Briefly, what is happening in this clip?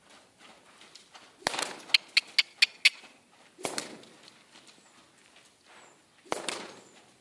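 Horse moving loose on sand footing, its hoofbeats faint and soft. Three loud, sudden sounds break in.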